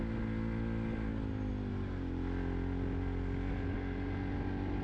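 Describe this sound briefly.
Bajaj Pulsar NS200's single-cylinder engine pulling hard uphill, heard from the rider's seat. The revs rise and fall with throttle and gear changes.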